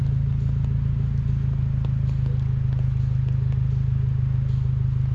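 A vehicle engine running steadily, a constant low hum with an even pulse, with a few faint scattered clicks over it.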